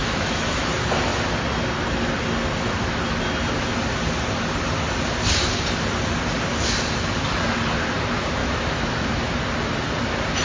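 Steady machinery noise in a workshop with a low hum, broken by short bursts of hiss about five and six and a half seconds in and again near the end.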